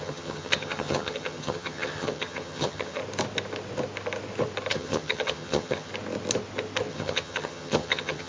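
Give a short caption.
Number wheel of an ABUS Tresor combination bike lock being turned digit by digit, giving a run of small, irregular clicks as it detents past each number while being felt for binding on the false and true gates.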